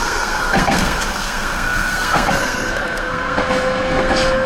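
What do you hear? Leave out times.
311 series electric multiple unit heard from inside the car, its traction motors and VVVF inverter whining in several tones that climb steadily in pitch as the train accelerates.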